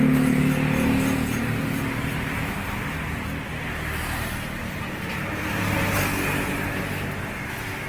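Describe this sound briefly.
Road traffic passing close by: engines of motorcycles and cars swell and fade as three vehicles go past.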